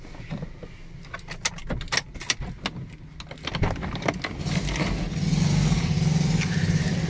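Car keys jangling and clicking as a Toyota ignition key is turned and pulled from the ignition. From about halfway, a louder steady noise with a low hum takes over.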